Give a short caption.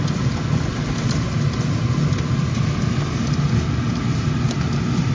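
Steady low mechanical drone of city background noise: an even rumble that holds level throughout, with a faint hum above it and a few faint ticks.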